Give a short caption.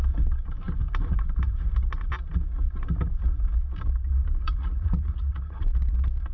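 Wind buffeting the microphone of a camera mounted on a hang glider's wing: a heavy, low rumble with scattered clicks.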